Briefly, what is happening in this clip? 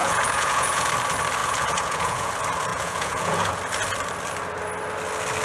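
John Deere 331G compact track loader running a forestry mulcher head, grinding pepper trees into mulch. A steady machine whine runs under repeated swells of shredding noise as the drum bites into the wood.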